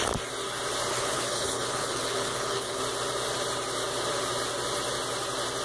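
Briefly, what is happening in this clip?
A steady low hum and hiss of background machinery noise.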